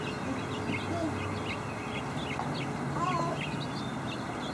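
Birds chirping in many quick short notes over a steady outdoor background hiss, with one sharp click about halfway through.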